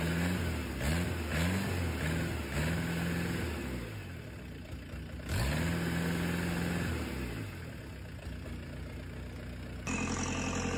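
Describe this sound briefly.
Small four-cylinder diesel engine on a test stand being revved up and down several times.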